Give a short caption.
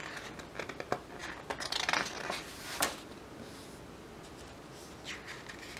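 Pages of a large, heavy photo book being turned by hand: several bursts of paper rustling and sliding, with quiet stretches between.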